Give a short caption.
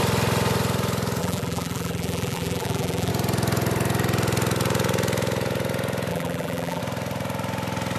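Kubota GS280 single-cylinder petrol engine running at full throttle, driving a high-pressure water pump, with the hiss of the water jet.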